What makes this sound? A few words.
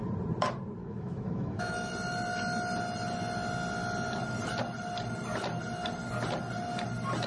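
forge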